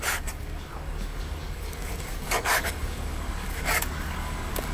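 A kitchen knife slicing raw pork on a plastic cutting board, the blade scraping through the meat and across the board in a few short strokes a second or two apart.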